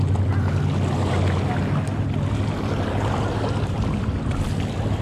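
Choppy lake water lapping against a rocky shore, with wind on the microphone and a steady low hum underneath.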